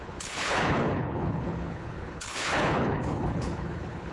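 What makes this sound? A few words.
machine gun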